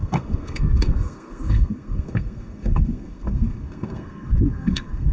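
Small fishing boat rocking on a lake: water lapping and slapping irregularly against the hull, with scattered light knocks and clicks, a sharper one about five seconds in.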